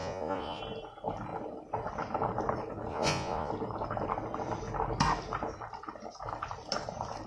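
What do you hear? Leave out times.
Pot of rice boiling in its cooking water, a steady bubbling, with a few sharp clinks of a metal skimmer ladle against the pots as the parboiled rice, about 70% cooked, is lifted out and drained.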